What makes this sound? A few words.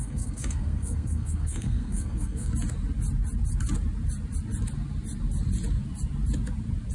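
marker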